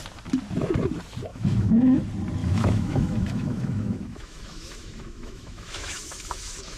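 Knocks and low rumbling in an aluminium rowboat as a man at the bow handles the anchor rope. The noise stops suddenly about four seconds in, leaving a quieter steady hiss.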